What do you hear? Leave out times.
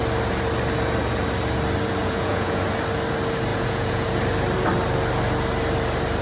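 Doosan Mynx 6500 vertical machining center running under power.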